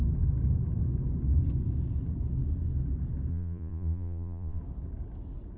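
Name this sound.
car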